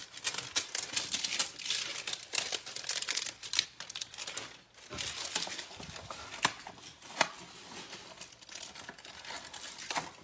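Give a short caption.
A 2019 Donruss hanger box of baseball cards being torn open and emptied: paper and cardboard tearing, packaging crinkling and cards rustling, with scattered sharp clicks.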